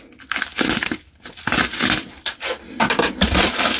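Kraft paper mailer bag crinkling and tearing in short scratchy bursts as a letter opener is worked into it, sparse at first and busier near the end.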